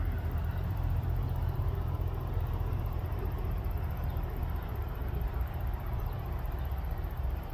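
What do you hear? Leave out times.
Outdoor background noise.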